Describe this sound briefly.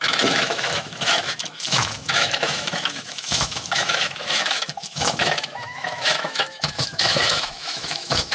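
Busy clattering and clinking of hard objects being handled.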